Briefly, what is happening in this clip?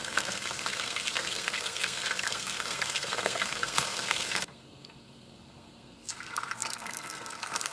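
Chicken pieces (Japanese-style karaage) deep-frying in hot oil, a dense crackle and sizzle.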